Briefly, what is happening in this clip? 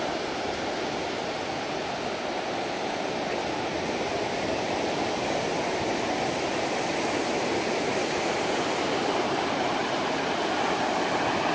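Sea surf breaking offshore and washing up a flat sandy beach, a steady rushing wash.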